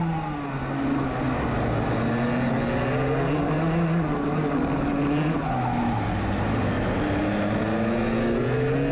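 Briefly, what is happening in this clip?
Rotax DD2 125cc two-stroke kart engine at racing speed, its note climbing under acceleration and dropping away under braking, over and over, lap after lap.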